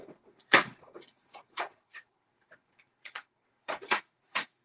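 A handful of separate sharp knocks and clicks, the loudest one under a second in and a quick pair near the end.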